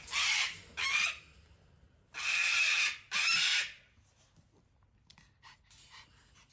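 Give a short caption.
Large parrots screeching.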